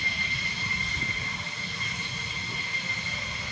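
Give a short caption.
F-16 Fighting Falcon jet engines running on the ground, a steady high-pitched whine over a low rumble.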